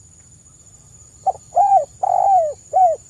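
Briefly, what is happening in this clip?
Spotted dove (tekukur) cooing.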